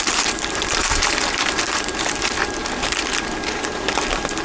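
Light crinkling with scattered small clicks: a hand rummaging through pieces of plastic heat-shrink tubing to find a long, thin length.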